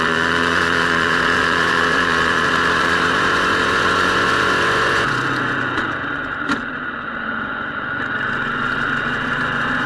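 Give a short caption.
Motorcycle engine running on the move, its revs rising and falling, with a steady rush of wind on the microphone.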